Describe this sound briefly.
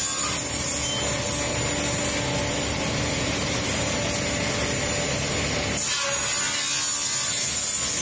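Sliding panel saw starting up abruptly and running, its blade cutting corners off a square plywood board fed at an angle.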